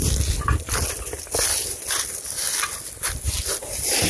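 Footsteps on dry leaves and dirt, an irregular series of soft steps, with rustle from the handheld phone.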